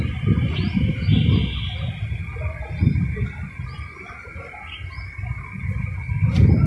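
Outdoor ambience: faint bird chirps over an uneven low rumble that fades in the middle and swells again near the end.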